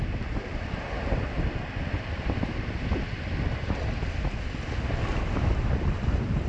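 Ocean surf washing and breaking around the camera at water level, with heavy wind rumble on the microphone.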